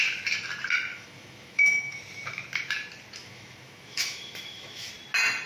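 Ice cubes dropped into drinking glasses, clinking against the glass about six times at uneven intervals. The last clink, near the end, is the loudest and leaves a brief ring.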